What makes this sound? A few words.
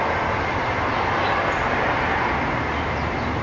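birds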